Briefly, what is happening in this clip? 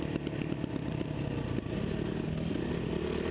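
Dirt bike engine running under way on a trail, heard close up from the rider's chest mount. Its pitch rises and falls over and over with the throttle.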